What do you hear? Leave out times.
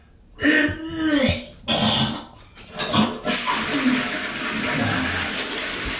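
A man retching over a toilet.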